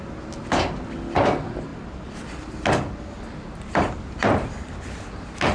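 Six sharp stamps of a martial artist's feet on a wooden deck during a Xingyiquan animal form. The stamps are unevenly spaced, and the second is the loudest.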